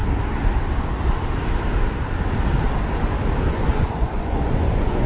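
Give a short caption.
Steady wind rush buffeting the microphone of a cyclist's camera at about 30 km/h, mixed with tyre and passing-traffic noise.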